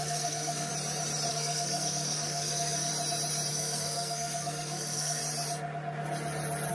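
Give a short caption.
Metal lathe running with a steady hum while emery cloth is held against the spinning steel part, giving a high abrasive hiss.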